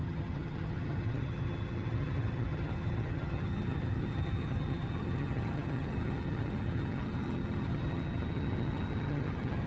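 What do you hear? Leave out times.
Scania N113DRB double-decker bus's 11-litre straight-six diesel engine running under way, heard from the upper deck, with a faint high whine that slowly rises in pitch.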